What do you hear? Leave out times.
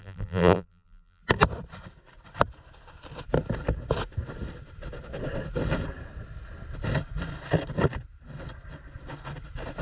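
Kayak paddle handling: irregular water splashes and knocks of the paddle against the plastic kayak, over a steady low rumble.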